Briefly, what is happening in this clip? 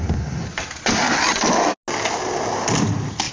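Skateboard wheels rolling on concrete with a low rumble and a few sharp clacks of the board.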